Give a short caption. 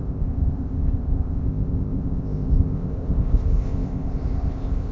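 Steady low rumble of a moving car's engine and tyres heard from inside the cabin.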